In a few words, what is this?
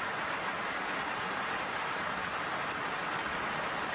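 rain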